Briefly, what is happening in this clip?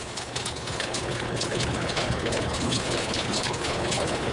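Kern 515 EasyMailer mailing machine running at its reply-envelope inserting station, with a rapid, irregular clicking and clatter.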